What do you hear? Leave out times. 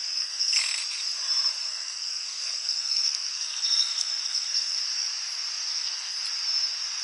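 Crickets chirping in a steady, continuous high trill, with a few scattered clicks.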